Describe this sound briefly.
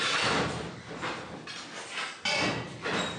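Workshop clatter: an irregular run of knocks, scrapes and bangs as parts are shifted about and a motorcycle wheel is pulled out from among them.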